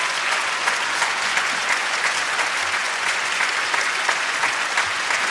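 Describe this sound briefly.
Audience applauding, dense clapping at a steady level throughout.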